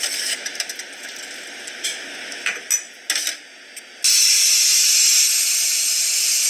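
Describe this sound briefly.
Espresso machine's hot-water spout dispensing near-boiling water onto a paper filter in a pour-over dripper, rinsing it.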